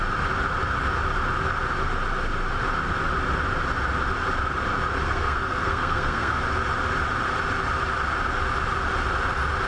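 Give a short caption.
Steady rush of wind over a helmet-mounted camera, mixed with the engine of a Ducati motorcycle cruising at an even speed.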